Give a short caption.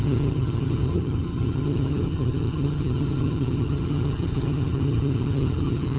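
Yamaha MT-09's three-cylinder engine running at low revs while riding in slow traffic.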